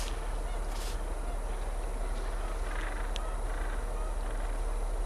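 Steady wind noise on the microphone, with two short honking calls from gentoo penguins a little past the middle. A few sharp clicks come near the start and near the end.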